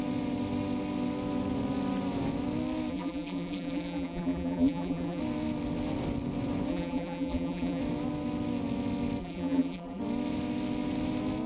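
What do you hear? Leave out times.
Custom F330 quadcopter's brushless motors and propellers, heard from on board, droning with a buzzing whine whose pitch wavers up and down as the throttle changes in flight.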